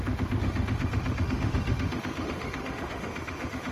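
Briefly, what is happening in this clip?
Kubota ZT155 walk-behind tractor's single-cylinder diesel engine running steadily.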